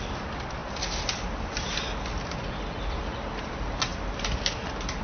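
American bully dog biting and tugging at the woody stems of a small tree: scattered crackles and snaps of stems with rustling leaves, over a steady hiss.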